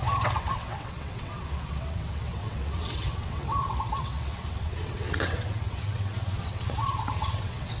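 Outdoor ambience over a steady low rumble, with three short animal calls a few seconds apart and one sharp click about halfway.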